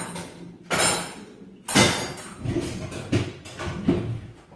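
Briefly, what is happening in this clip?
Plates, glasses and cutlery clattering and knocking at irregular intervals as dishes are rinsed and stacked into a dishwasher rack.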